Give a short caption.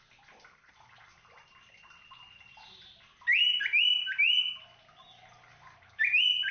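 A caged common iora (sirtu, cipoh) singing: three phrases of three quick down-slurred whistles, with single level whistled notes held between them.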